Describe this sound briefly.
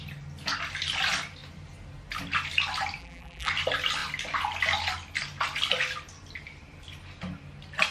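Water splashing and sloshing in a plastic basin as a baby monkey is washed by hand, in irregular bursts with short pauses, over a steady low hum.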